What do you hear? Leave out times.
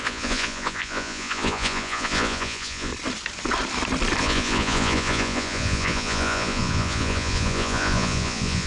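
Mountain bike riding over rocky dirt singletrack: tyres crunching and rattling over stones and roots, with the bike clattering and clicking over a low rumble.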